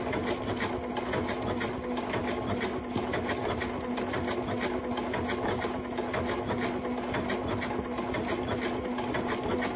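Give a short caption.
Domestic sewing machine sewing a decorative back-and-forth stitch along a quilt binding's edge: a steady motor hum with rapid needle strokes.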